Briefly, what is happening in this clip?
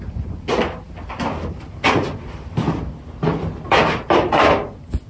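Handling noise of a phone held with its lens covered.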